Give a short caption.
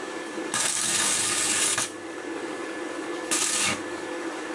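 Steel plate and metal pieces clanking and clinking as they are handled.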